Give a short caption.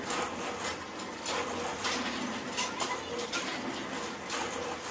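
Flywheel-driven mechanical power presses running with a steady drone, under frequent irregular metallic clanks of steel bar stock being handled and struck.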